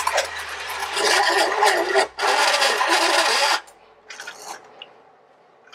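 Battery-powered toy train locomotive's small electric motor whirring and its gears rattling, along with plastic cars being handled on the track. The whir cuts off about three and a half seconds in, leaving a few faint knocks.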